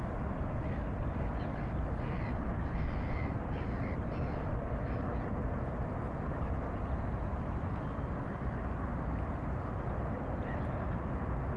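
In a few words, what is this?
bird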